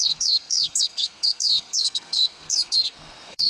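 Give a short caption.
White-eyes (chim khuyên) giving flock-calling chirps: a fast, continuous run of short, high, falling notes.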